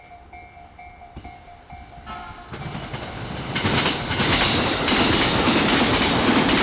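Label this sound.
train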